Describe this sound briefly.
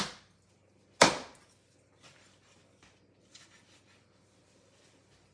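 A heavy cleaver-style knife chopping through raw turkey onto a plastic cutting board.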